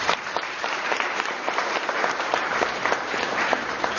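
Audience of schoolchildren and adults applauding, many hands clapping at a steady level.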